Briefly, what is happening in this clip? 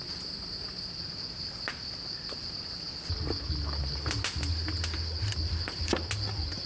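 Cleaver chopping a carrot on a chopping board.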